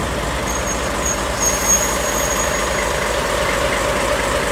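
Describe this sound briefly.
DE10 diesel locomotive starting a tourist train: an air hiss and a knock.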